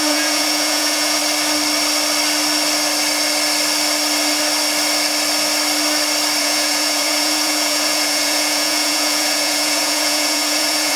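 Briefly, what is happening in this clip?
CNC router spindle running at constant speed while its bit carves a relief into MDF board: a steady high whine over a lower steady hum and a hiss of cutting, unchanging throughout.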